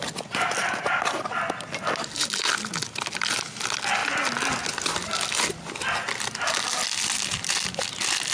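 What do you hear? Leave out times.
Foil sachet being torn open and crinkled by hand.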